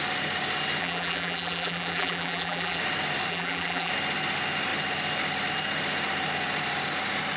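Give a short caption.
Kioti CK3510 compact tractor's diesel engine running at a steady, even speed while the tractor is driven slowly and steered.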